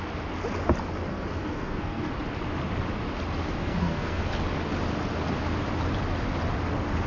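Rushing river whitewater from a rapid: a steady, noisy rush that grows slightly louder, with one sharp knock about half a second in.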